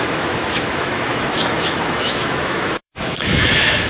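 Steady outdoor background noise with a few faint, short bird chirps. The sound cuts out completely for a moment about three seconds in, where the video is edited.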